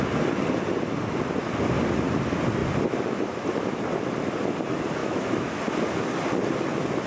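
Sea surf breaking and washing in the shallows, a steady rushing noise, with wind buffeting the microphone.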